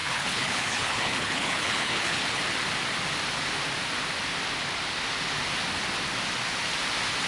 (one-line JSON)
{"title": "石朗, Lüdao Township - sound of the waves", "date": "2014-10-30 12:40:00", "description": "sound of the waves\nZoom H2n MS +XY", "latitude": "22.65", "longitude": "121.47", "altitude": "8", "timezone": "Asia/Taipei"}